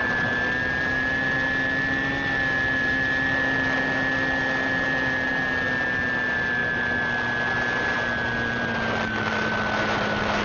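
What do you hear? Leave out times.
Electric motor and propeller of a HobbyKing Sky Eye FPV plane whining steadily in cruise flight, heard from the onboard camera with rushing air noise.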